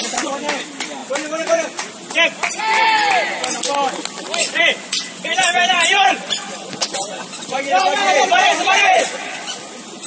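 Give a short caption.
Players' voices shouting and calling on the pitch during play, too indistinct to make out as words.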